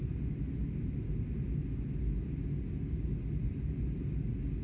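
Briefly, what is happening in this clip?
Steady, deep rumble of jet airliner cabin noise in flight: engine and airflow noise heard from a window seat.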